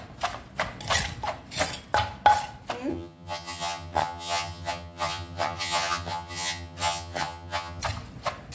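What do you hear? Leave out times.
Wooden pestle knocking in a clay mortar while a metal spoon turns green papaya salad.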